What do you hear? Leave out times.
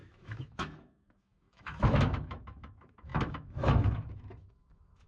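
Loud metallic bangs and clanks from a Bobcat skid steer's steel body as it is opened up to reach the hydraulics under the cab.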